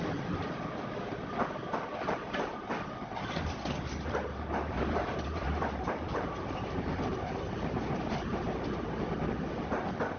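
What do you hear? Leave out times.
Engine of a small flatbed crane truck running.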